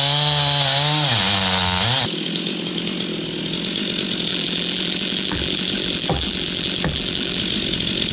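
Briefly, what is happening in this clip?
Stihl chainsaw cutting into a dead maple trunk. Its engine pitch climbs and sags over and over as the throttle is worked and the chain loads up in the wood.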